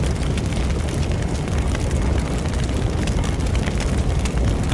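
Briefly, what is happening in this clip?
Charcoal fire in a brick forge burning hard: a steady low rumble with fine crackling throughout.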